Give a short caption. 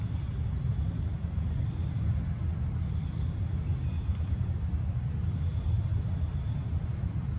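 Outdoor insect chorus: steady high chirring with small repeated chirps, over a constant low rumble.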